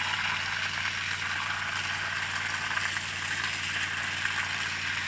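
A sandy tin-mine tailing slurry pours steadily from a discharge pipe and splashes onto wet sand: an even rushing hiss, with the steady hum of a pump engine beneath it. This is tailing sand being pumped back to fill a worked-out pit.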